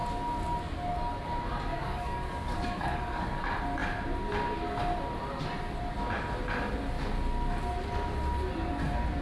龜山黃昏市場, Taoyuan City - Evening market
Evening market, Traffic sound, ambulance
Taoyuan City, Taiwan